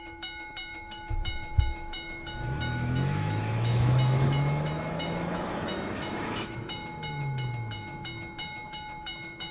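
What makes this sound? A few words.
crossing bell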